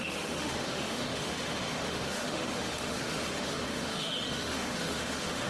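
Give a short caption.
Boat engine running at a steady cruise, a low even drone, with water washing along the hull.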